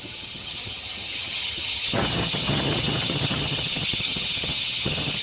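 Hawkins pressure cooker whistle going off: a steam hiss builds, then about one and a half seconds in steam jets out past the lifted weight in a loud, fluttering hiss, cutting off suddenly near the end. It is the sign that the cooker has reached full pressure, one of the whistles counted to time the meat's cooking.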